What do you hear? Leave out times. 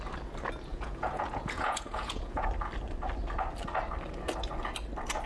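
Close-miked eating of thick, chewy fen haozi starch noodles in chili-oil sauce: wet slurping as long noodles are sucked in, with many quick, irregular smacks and clicks of chewing.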